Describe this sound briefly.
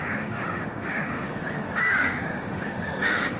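Crows cawing.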